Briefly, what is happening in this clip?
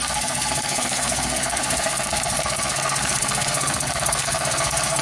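Antique Buckman twin-cylinder toy steam engine, fed by its fired vertical copper boiler, started by hand and running fast with a rapid mechanical clatter and hiss of steam.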